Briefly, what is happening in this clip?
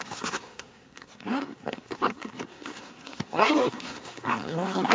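Outdoor gear being handled and unpacked: a bag's fabric rustling and scraping in irregular bursts, with knocks and shuffling steps on stony ground.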